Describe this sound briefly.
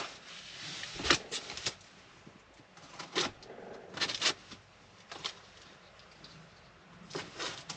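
A cardboard box being opened and handled by hand: irregular scrapes, rustles and knocks of the flaps and packaging.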